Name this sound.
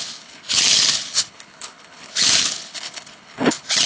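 airsoft gun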